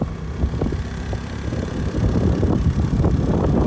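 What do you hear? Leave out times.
Wind buffeting the microphone on a moving motorcycle, over the low hum of its engine.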